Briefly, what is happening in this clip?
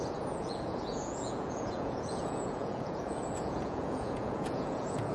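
Small birds chirping in short high calls over a steady rushing noise, as garden ambience.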